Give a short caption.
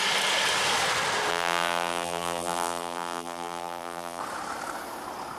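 Colas Rail diesel locomotive passing at speed.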